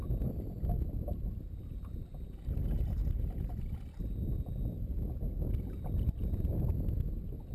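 Low, uneven rumble of wind buffeting the microphone, with a few faint knocks.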